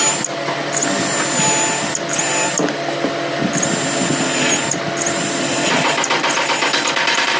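Makita cordless drill boring pilot holes into a wooden block, running in several short bursts with a steady high whine. For the last couple of seconds it gives a rapid even pulsing, about eight a second.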